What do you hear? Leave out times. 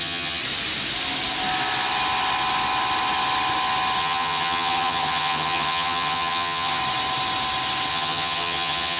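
CNC vertical milling machine running.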